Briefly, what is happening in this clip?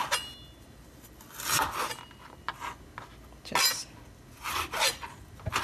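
Kitchen knife cutting ginger on a cutting board.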